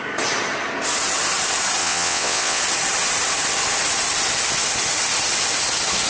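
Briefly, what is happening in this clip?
CNC H-beam drilling machine at work: a few sharp metallic knocks.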